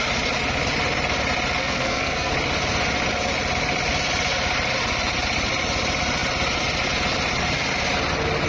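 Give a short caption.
Homemade engine-driven circular sawmill running steadily while its spinning blade rips lengthwise through a mahogany log, a continuous drone with a steady whine over it.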